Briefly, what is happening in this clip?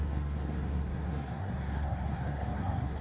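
Drilling rig engine running steadily under load.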